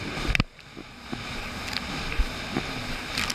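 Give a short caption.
A jet ski engine running steadily under way, with irregular thumps and splashes as the hull hits choppy waves, plus wind on the microphone.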